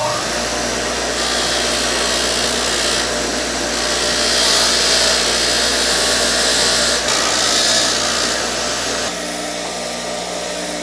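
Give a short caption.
Baldor bench grinder running, a rusty steel hammer head held against its wire-brush wheel to scrub off the rust. A scratchy hiss of wire on steel comes in two long stretches over the steady motor hum.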